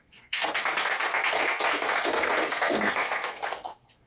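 Audience applauding: a short round of clapping that starts suddenly about half a second in and dies away just before the end.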